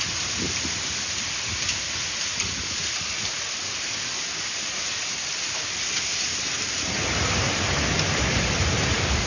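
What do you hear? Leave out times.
Heavy thunderstorm downpour: a dense, steady hiss of rain pouring down.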